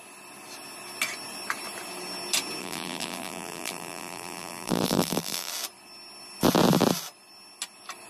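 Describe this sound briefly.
Electric welding on a headlight bar.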